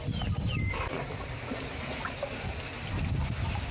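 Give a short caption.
A flock of ducklings peeping, with many short, high chirps overlapping.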